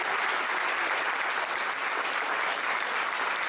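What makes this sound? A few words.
audience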